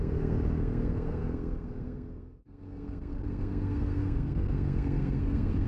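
Honda CBR300R's single-cylinder engine running at a steady cruise under rushing road and wind noise. The sound fades to a moment of silence about two and a half seconds in and then fades back up.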